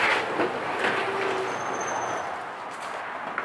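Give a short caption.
Electric garage door opener raising a paneled sectional door: a steady motor hum with rattling and clinking from the door's rollers and track.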